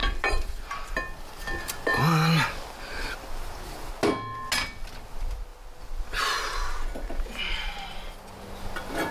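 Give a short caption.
Socket ratchet wrench clicking in runs of rapid clicks, with pauses and scattered knocks between, as the exhaust manifold and Y-pipe fasteners are worked loose on a V8.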